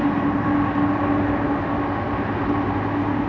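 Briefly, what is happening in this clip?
McDonnell Douglas MD-11's turbofan engines during the landing rollout: a loud, steady jet rush with a constant hum.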